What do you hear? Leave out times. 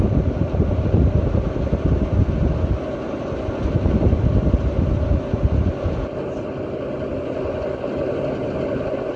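Lincoln Idealarc 250 transformer welder running.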